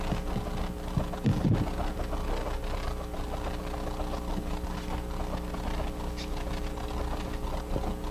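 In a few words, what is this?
room tone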